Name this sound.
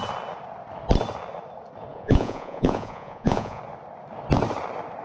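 pistol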